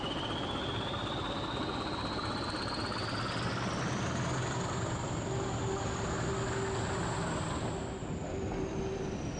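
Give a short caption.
English Electric diesel locomotive running with a steady high turbocharger whistle.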